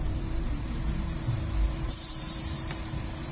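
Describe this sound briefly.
Cabin sound of a Solaris Trollino II 15 AC trolleybus on the move.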